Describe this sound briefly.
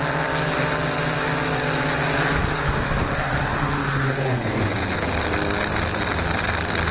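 S650 hexcopter's electric motors and propellers whirring steadily as heard from its onboard camera, the pitch dropping as it comes down and lands.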